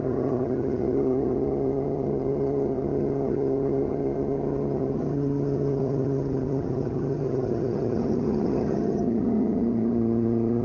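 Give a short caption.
Car engine heard from inside the cabin at track speed.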